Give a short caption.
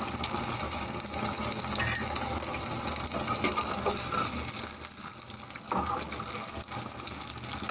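Buttermilk-batter pua (sweet fritters) deep-frying in hot oil in a kadhai: a steady sizzle and crackle, with a few light clicks now and then.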